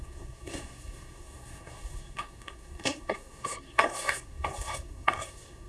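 Wooden spatula scraping fried lard, onion and ham out of a frying pan into a bowl. It is a run of short scrapes and knocks that gets busier about halfway through, with the pan ringing briefly on several strokes.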